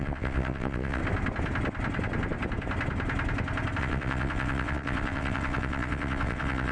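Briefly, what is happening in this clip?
Boat motor running steadily at an even pitch, with no change in speed.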